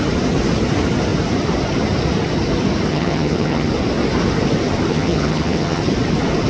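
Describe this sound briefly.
Mountain stream rushing over rocks, a steady noise of running water.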